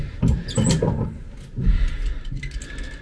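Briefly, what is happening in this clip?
Hand work on a plastic thru-hull fitting: scattered light clicks, taps and scrapes of tools against the fitting.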